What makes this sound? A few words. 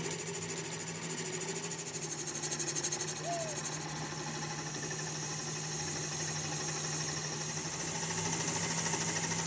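lathe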